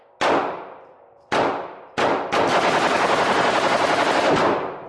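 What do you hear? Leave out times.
Rifle fired in an indoor range booth.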